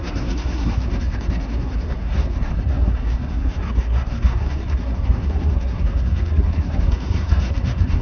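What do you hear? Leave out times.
Colored pencil scratching on paper in quick, light back-and-forth shading strokes, purple laid over blue, faint over a low steady hum.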